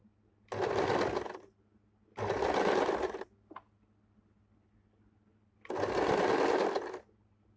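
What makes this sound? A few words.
sewing machine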